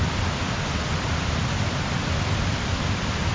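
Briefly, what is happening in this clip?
Steady, loud rushing of muddy floodwater flowing fast through a rocky gully.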